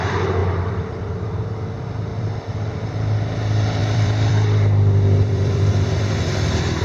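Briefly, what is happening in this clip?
A procession of motorcycles and motor trikes riding past one after another, their engines running continuously and swelling as each machine comes close.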